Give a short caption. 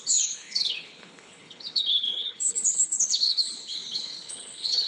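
Birds chirping and singing.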